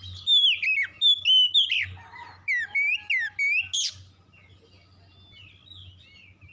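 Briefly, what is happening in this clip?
Oriental magpie-robin (kacer) singing.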